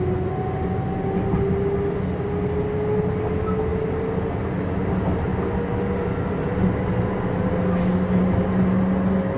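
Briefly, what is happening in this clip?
Kintetsu 6200 series electric train running, heard from inside the car: a motor whine rises steadily in pitch as the train gathers speed, over a steady rumble of wheels on rail.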